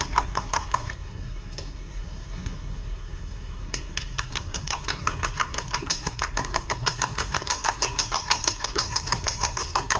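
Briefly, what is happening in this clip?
Metal spoon beating raw eggs in a ceramic bowl, clinking against the bowl in rapid, even strokes.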